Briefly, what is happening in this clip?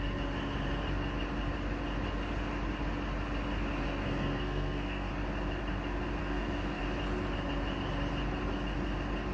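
Heavy diesel running of a Komatsu mining excavator and haul truck, steady, with a constant low hum.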